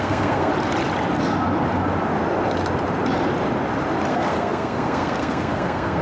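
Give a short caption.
Steady outdoor rush of wind on the microphone and moving water.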